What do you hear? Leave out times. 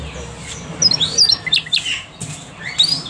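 Domestic canary singing: short phrases of quick chirps and sweeping whistled notes, broken by brief pauses.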